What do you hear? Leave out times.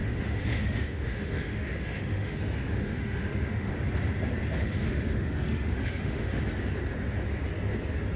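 Canadian National freight train rolling past: a steady, loud rumble of the train's wheels on the rails, with scattered clicks.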